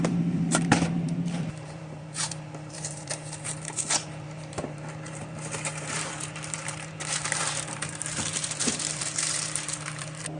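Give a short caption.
A plastic food bag crinkling and rustling as it is handled.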